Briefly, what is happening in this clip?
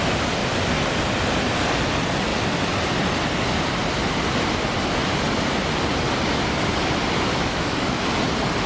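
Cave Falls on the Fall River pouring over its broad ledge, running high with spring snowmelt: a loud, steady rush of falling and churning water.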